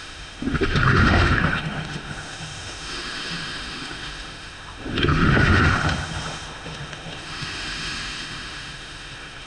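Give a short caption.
Scuba diver breathing through a regulator underwater.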